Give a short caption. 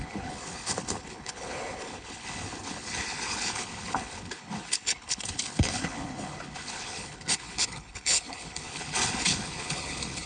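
African elephant foraging with its trunk in dry brush and loose soil, tearing at roots: a continuous dry crackling and rustling with several sharp snaps.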